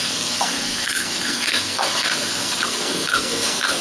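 Raw potato sticks frying in hot oil in a skillet: a steady sizzle with irregular crackles and pops.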